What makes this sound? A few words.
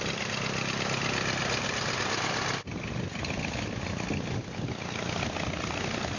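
aircraft engine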